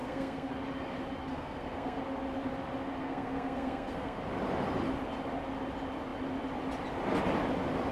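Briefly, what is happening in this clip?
Running noise inside a JR East E217 series motor car: the Mitsubishi GTO-inverter-driven MT73 traction motors hum at a steady pitch over the rumble of wheels on rail.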